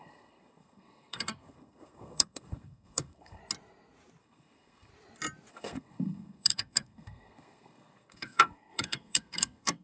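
Metal wrench clicking and clinking on a sway bar link nut as it is fitted and worked, in irregular clusters of sharp clicks.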